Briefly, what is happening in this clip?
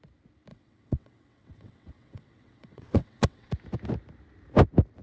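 Schallen 12-inch desk fan running on low while oscillating: a steady low hum with irregular knocks and clicks. The owner puts the noise down to its bad bearings.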